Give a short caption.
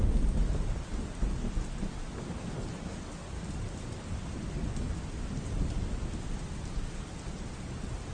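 Steady rain hiss with thunder.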